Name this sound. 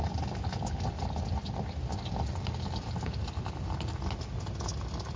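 camp stove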